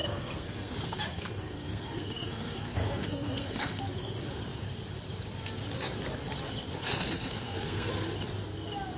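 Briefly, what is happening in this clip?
A steady, high-pitched insect trill pulses in the background, with faint splashing and dripping as a waterlogged sack is lifted out of a pond.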